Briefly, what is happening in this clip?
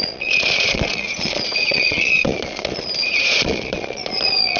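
Fireworks going off: a dense run of launch thumps, bursting bangs and crackles.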